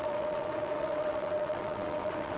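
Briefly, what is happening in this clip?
Ship's cargo crane running while lifting a slung load.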